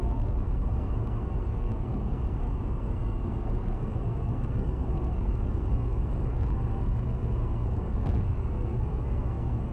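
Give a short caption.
Steady low road noise of a car cruising on a highway, heard from inside the cabin, with a few faint ticks.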